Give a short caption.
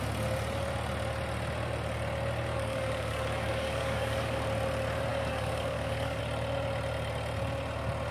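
Farm tractor engine running steadily under load while pulling a harrow through soil, with a steady whine above the low engine note. It fades gradually as the tractor drives away.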